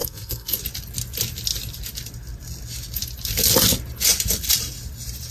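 Thin metal chain necklace being handled and untangled by hand on a cloth: faint scattered clinks and rustling, with one louder rustle a little under four seconds in.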